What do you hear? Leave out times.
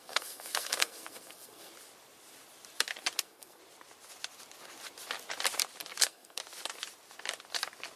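Camo plastic tarp crinkling and rustling in irregular bursts as it is handled, its grommets being lined up and tied to another tarp's grommets.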